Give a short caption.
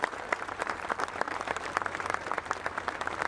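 Large stadium crowd applauding steadily, thousands of hands clapping at once in a dense, unbroken patter.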